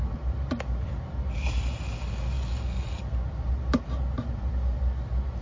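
Aerosol can of shaving foam spraying, a steady hiss lasting about a second and a half, with a few faint sharp clicks before and after it.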